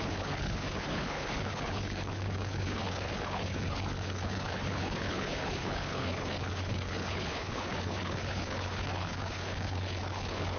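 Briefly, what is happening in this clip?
Legal Eagle ultralight's engine running steadily in flight, a loud, even low drone from the engine and propeller, with rushing wind on the microphone.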